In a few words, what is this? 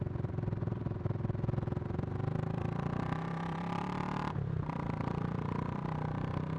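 motorcycle engine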